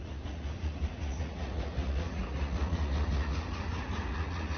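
Fast BNSF intermodal freight train passing close by: a steady low rumble from its flatcars loaded with highway trailers, with a regular clatter of wheels over the rails that grows a little louder about a second in.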